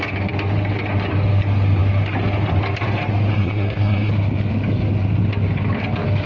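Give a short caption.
Kobelco crawler excavator's diesel engine running with a steady low hum while the bucket digs into soil.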